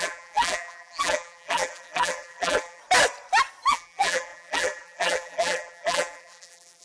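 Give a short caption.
A mountain cur barking treed at the foot of a tree, the tree bark of a squirrel dog.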